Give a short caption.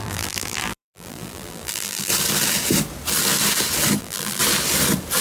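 Hands pressing and kneading slime, making crunchy, crinkly squelching noises.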